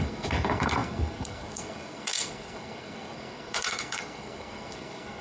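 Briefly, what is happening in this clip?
A screwdriver and small plastic parts of a WLtoys 1/28 RC car clicking and clattering as the part is worked apart by hand. The clicks are scattered and come in several short clusters, with quiet stretches between them.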